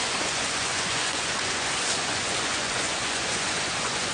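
Steady, even hiss of falling rain, with a couple of faint ticks about one and a half seconds in.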